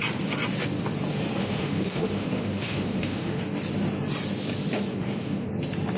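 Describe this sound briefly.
Steady room tone of a large computer exam hall: a low hum and hiss under scattered faint clicks.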